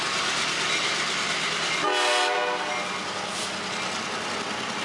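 Passing train's cars rumbling and clattering over the rails close by. About two seconds in, one short, loud blast of a multi-chime locomotive horn, the rear horn of locomotive 157 at the back of the consist.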